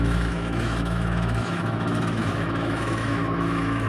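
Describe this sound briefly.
Electric slide-out mechanism of a 2019 Jayco White Hawk travel trailer running: a steady motor hum with a rough rubbing scrape from the rack-and-pinion gear. The rubbing comes from the slide's rack and pinion rubbing against the trailer frame.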